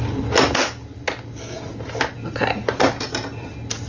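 A handful of sharp clicks and knocks from working a paper trimmer and cardstock, the loudest about half a second in and about three seconds in.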